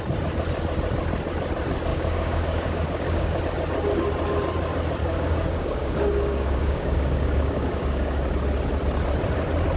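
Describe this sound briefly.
Diesel railcar running along the track.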